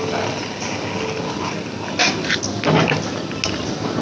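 A few faint, short clicks and taps over a quiet background, starting about halfway through, with the sharpest ones near the end.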